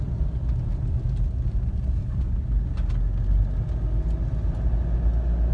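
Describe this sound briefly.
Steady low rumble of a car being driven, heard from inside the cabin: engine and tyre noise on asphalt.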